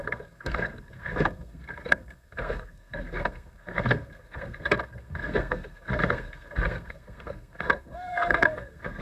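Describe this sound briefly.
River riffles rushing and slapping against a plastic kayak's hull in irregular splashes.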